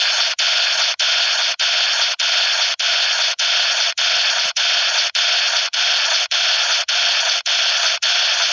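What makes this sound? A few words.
static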